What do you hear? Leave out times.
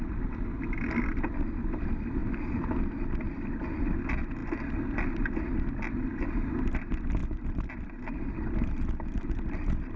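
Mountain bike rolling along a sandy dirt trail: a steady rumble of wind on the microphone and tyres on the dirt, with frequent small clicks and rattles as the bike goes over bumps.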